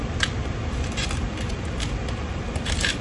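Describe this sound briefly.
Small packaging being handled.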